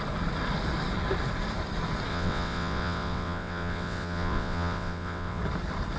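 Wind rushing over the camera microphone and water hissing past while kitefoiling, with a sharp knock near the end.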